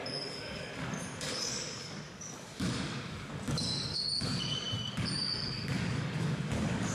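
Basketball play on an indoor court: sneakers squeaking on the floor and the ball bouncing, over the general noise of the hall, with a sudden louder knock a little under three seconds in.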